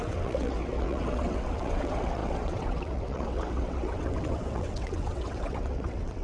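Sea water washing against a sea embankment: a steady rushing, gurgling noise.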